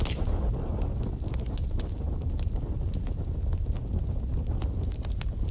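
Wood fire burning down to glowing embers, crackling with irregular sharp pops over a steady low rumble of burning.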